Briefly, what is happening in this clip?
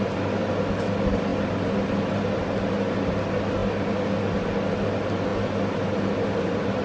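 A steady machine hum with a low drone that does not change.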